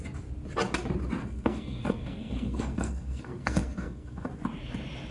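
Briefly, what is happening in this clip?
Cardboard shoebox being handled and turned on a tiled floor: scattered taps and knocks with a few short scrapes, over a low steady hum.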